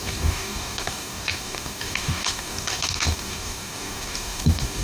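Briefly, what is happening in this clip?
Hard plastic toy belt strap and buckle being handled: faint, irregular clicks and taps.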